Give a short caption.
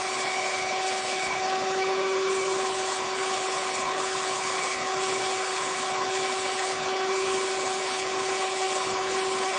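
A spray gun's motor-driven air supply running steadily with a constant hum. The gun hisses on and off in short passes as dye is sprayed onto a guitar body.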